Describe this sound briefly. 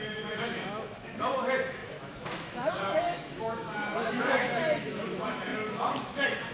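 Indistinct talking among several people in a large hall, with no one voice clear.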